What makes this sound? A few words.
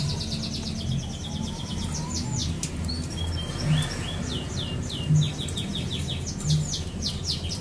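dove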